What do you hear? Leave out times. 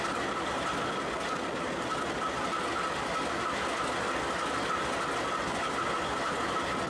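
Diesel freight train rolling through, with a steady rumble of wheels on rail.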